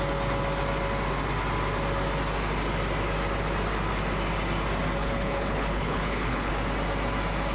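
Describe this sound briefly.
Flatbed tow truck's engine idling steadily, with a faint steady whine over it.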